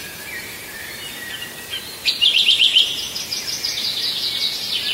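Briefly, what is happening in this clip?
Small songbirds singing in short, repeated trilled phrases.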